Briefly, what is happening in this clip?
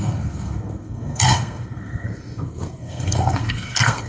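Herb leaves being rinsed by hand in water in a steel pot: water sloshing, with a few sharp splashes and knocks against the pot.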